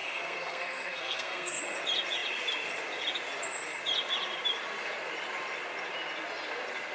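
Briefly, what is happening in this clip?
Model railway diesel multiple unit running along the layout.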